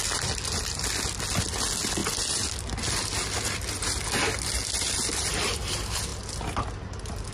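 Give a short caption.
Clear plastic bag crinkling and rustling as a small blender is pulled from it and unwrapped.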